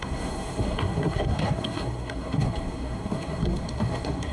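Light knocks and clicks of a small hinged access door under a boat's helm being pulled open by its knob, about one a second, the sharpest about one and a half seconds in, over a steady low hum.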